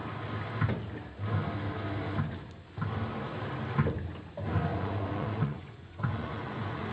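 Whirlpool Classic 601s top-load washing machine starting its wash: the pulsator churns the load in water with a swishing sound over a motor hum. It comes in even strokes about every second and a half, with a short pause between each.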